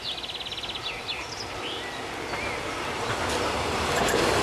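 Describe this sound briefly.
Stadler GTW electric multiple-unit train passing over a level crossing.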